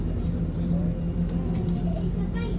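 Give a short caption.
Alexander Dennis Enviro400 diesel double-decker bus under way, heard from inside the lower deck.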